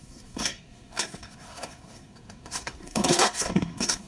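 Nesting camping cookware being unpacked: blue plastic bowls and cups lifted out of a stainless-steel pot and set down. A few separate clicks and knocks, then a quicker clatter in the last second and a half.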